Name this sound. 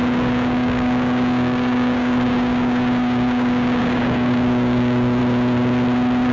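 model airplane motor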